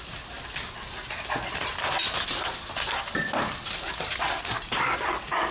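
A Great Dane galloping across a yard, its paws thudding unevenly, with one louder thump about three seconds in, then panting close by near the end.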